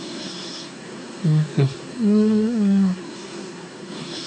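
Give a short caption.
A man's brief wordless vocal sound.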